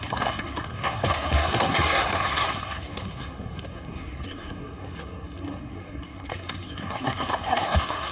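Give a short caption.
Shallow river water splashing and sloshing at the bank, in two louder bouts.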